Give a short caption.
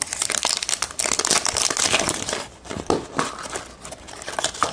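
The wrapper of a surprise egg crinkling and tearing as it is pulled open by hand, in bursts.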